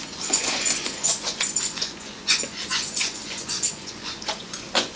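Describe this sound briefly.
Eating sounds at a table: chewing and mouth smacks with irregular clicks of a metal fork in a plastic bowl.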